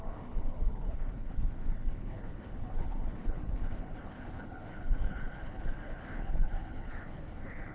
Mikocheni B, Dar es Salaam, Tanzania - Early morning from the roof of CEFA, suburban Dar es Salaam
Just before sunrise, recorded with a zoom X4 from a rooftop. Nice local ambiances of the neighbourhood, with several muezzin singing in the distance, some roosters and the sounds of the streets making up around.
22 October 2016, 04:44